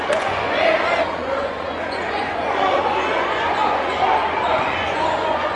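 Spectators talking in a school gym during live basketball play, with the ball bouncing on the court.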